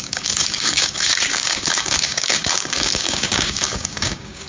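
Plastic foil wrapper of a Topps Holiday baseball card pack being torn open and crinkled by hand, a dense crackling that stops shortly before the end.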